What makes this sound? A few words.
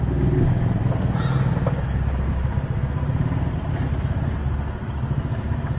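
engine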